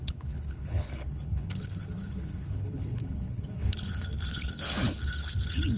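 A metal spoon stirring a drink in a glass, clinking and ringing against the glass from about four seconds in, with a few light clicks before it.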